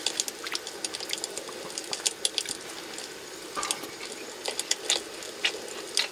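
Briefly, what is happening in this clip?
Food frying in a hot pan.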